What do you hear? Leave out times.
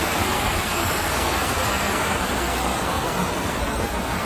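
Steady rush of water from the Rain Oculus, a large acrylic whirlpool fountain, as water swirls around the bowl and pours down through the hole at its centre.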